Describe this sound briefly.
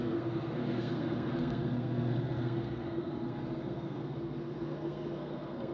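A diesel train passing.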